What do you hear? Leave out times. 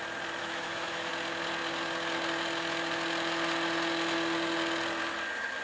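Milling machine spindle running and an end mill cutting metal: a steady high whine over a hiss of cutting noise.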